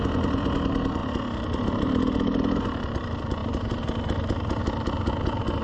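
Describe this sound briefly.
KTM 300 two-stroke dirt bike engine running at low speed as the bike slows on gravel.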